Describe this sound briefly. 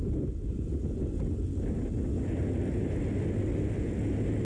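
Wind rushing over the microphone of a moving 100cc motorcycle, with the bike's small single engine droning steadily underneath at cruising speed.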